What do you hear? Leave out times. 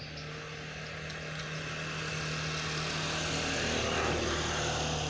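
Engine of a passing vehicle.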